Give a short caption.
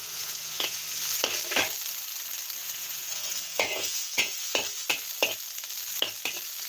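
Garlic frying in oil in a wok, with a spatula scraping and knocking against the pan in quick strokes.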